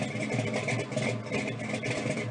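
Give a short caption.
A car engine idling steadily, with an even pulse.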